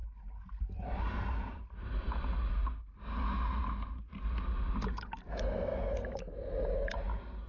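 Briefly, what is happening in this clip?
Swimmer snorkelling in a full-face snorkel mask.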